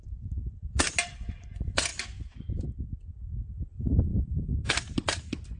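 Suppressed AR-15 in 300 Blackout firing subsonic rounds through a Griffin Recce 7 suppressor: two shots about a second apart, then after a pause a quicker string of shots near the end.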